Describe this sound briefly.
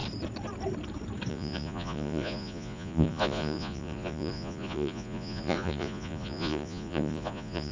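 Close-miked eating of panipuri: crisp puri shells crunching and wet chewing, with irregular sharp clicks and mouth smacks.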